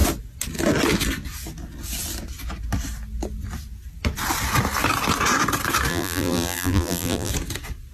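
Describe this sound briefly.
Cardboard packaging being opened by hand.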